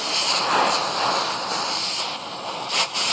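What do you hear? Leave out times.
Oxy-fuel cutting torch hissing steadily as it cuts through the steel mounting of an old semi-truck fifth wheel.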